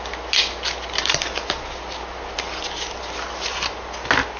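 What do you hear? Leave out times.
A new pack of playing cards being unwrapped and its small card box opened by hand: scattered crinkles and crackles.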